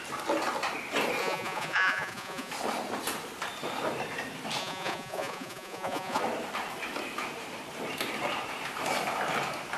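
Scattered small clicks, taps and rubbing of hands working hoses and parts in a car's engine bay, with one sharper click almost two seconds in.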